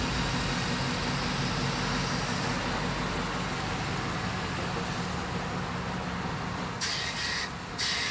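A motor vehicle engine idling with a steady low hum under a broad rushing noise. About six and a half and seven and a half seconds in come two short hissing bursts.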